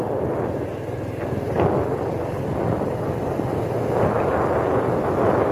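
Wind rushing over the microphone with the running noise of a moving vehicle on the road, steady throughout, with one short click about one and a half seconds in.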